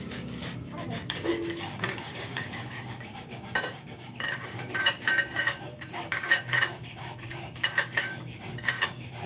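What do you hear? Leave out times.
Sheet-steel brick molds being handled and fitted together, giving irregular sharp metallic clanks and clinks, in clusters throughout.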